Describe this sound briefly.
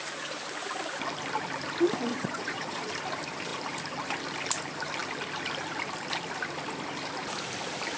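A small stream trickling steadily, with scattered sharp crackles and pops from the wood fire under oysters grilling on a wire rack, a few of them louder.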